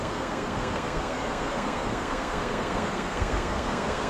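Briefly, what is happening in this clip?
Steady rushing of a fast-flowing river, growing slightly louder.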